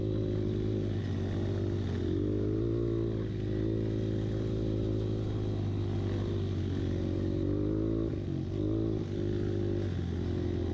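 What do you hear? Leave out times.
Off-road motorcycle engine running as the bike rides a dirt track, loud and close. Its note holds steady.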